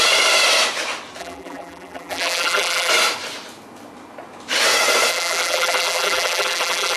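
Lego Mindstorms NXT servo motors whirring as they drive the remote-controlled Lego car. There are three bursts: two short ones, then a longer one of about two and a half seconds.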